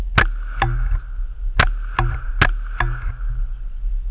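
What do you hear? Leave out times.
Smith & Wesson M&P 22 pistol firing .22 rimfire rounds.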